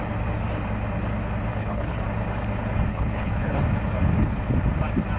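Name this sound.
truck engine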